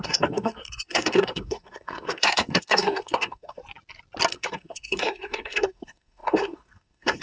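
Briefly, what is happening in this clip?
Irregular scraping and clicking as hands and a hand tool work on an oil boiler's sheet-metal top.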